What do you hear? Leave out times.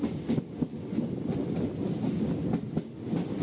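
Passenger train running, a steady rumble with the wheels clattering over the rail joints.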